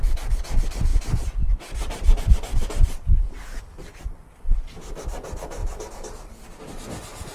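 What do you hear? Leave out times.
Abrasive scuff pad rubbed by hand in quick back-and-forth strokes over a painted car bonnet, with low thuds as the hand presses on the panel.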